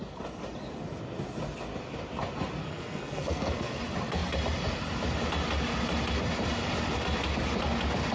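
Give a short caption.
JR Shikoku 8000 series electric limited express train approaching and passing close by, growing steadily louder, with a deep rumble and its wheels clattering over the rail joints.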